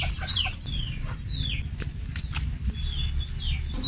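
Chickens and chicks calling as they feed: repeated high, falling peeps, with a few short lower clucks in the first half second. A steady low rumble runs beneath, and there are a few sharp ticks about two to three seconds in.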